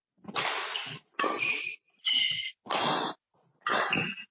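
Badminton rally in a sports hall: racket strikes on the shuttlecock, about one a second, each with a short echo, mixed with shoes squeaking on the court floor.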